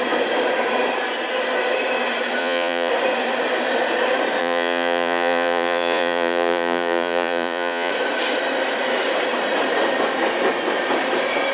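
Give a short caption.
Covered hopper cars of a freight potash train rolling past close by: a steady rumble of steel wheels on rail, with clickety-clack as wheels cross rail joints and a thin, steady high ringing from the wheels.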